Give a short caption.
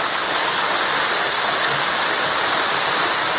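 Heavy rain falling steadily on paving, puddles and garden plants: a dense, even hiss with the patter of countless drops.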